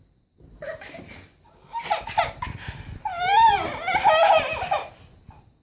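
A toddler laughing, with high, wavering squeals, loudest between about three and five seconds in.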